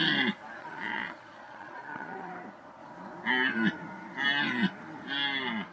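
Red deer stag roaring during the autumn rut: a series of separate bellowing calls. One loud call at the start is followed by quieter ones, then three loud calls come close together a little past halfway, and a fainter one near the end.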